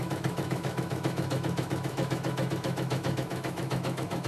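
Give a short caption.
CNY E900 computerised embroidery machine stitching a test design.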